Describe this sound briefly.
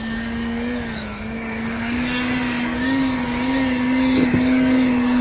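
Radio-controlled aerobatic plane's motor and propeller droning overhead, its pitch dipping and rising gently with the throttle as the plane hangs nose-up on its propeller.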